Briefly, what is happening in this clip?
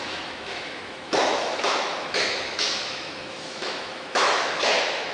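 Wooden mallet knocking a foam roller pad through a towel to drive it onto the ab machine's bar during assembly.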